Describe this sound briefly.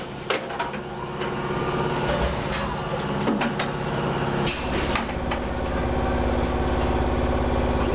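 Frozen-fish cutting machine running, its guillotine blade chopping down again and again through a frozen salmon as the conveyor feeds it in, giving a long run of sharp knocks over a steady machine hum.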